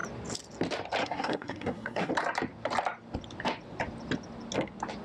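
Rod, reel and plastic kayak handling noise while a topwater popper is worked back: a run of irregular sharp clicks and knocks, about three a second.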